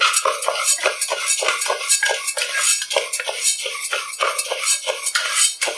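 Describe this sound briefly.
Dry split moong dal being stirred with a wooden spatula in an aluminium pressure cooker: quick, repeated scraping strokes with the lentils rattling against the pot.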